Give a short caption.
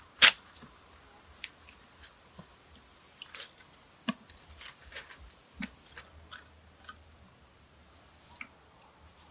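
Insects chirping in a high trill that pulses rapidly for most of the stretch, with scattered sharp clicks and knocks from handling wood.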